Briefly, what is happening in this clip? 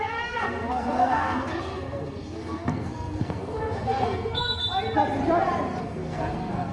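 Spectators' voices and shouts over a basketball being dribbled on a concrete court, with a few sharp bounces.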